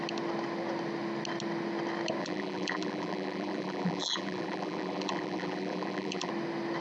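A computer mouse clicking several times, mostly in close pairs, over a steady low hum. About halfway through there is one brief, louder noise.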